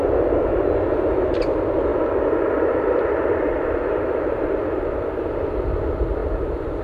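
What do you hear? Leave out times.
Jet engines of a Boeing 787-8 running steadily at low thrust as the airliner lines up on the runway, a continuous even rumble. The engines are not yet spooling up for the takeoff roll.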